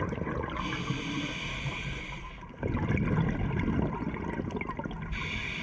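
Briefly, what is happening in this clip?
A scuba diver breathing through a regulator underwater: a hissing breath in alternates with a bubbling, gurgling breath out, over several breaths.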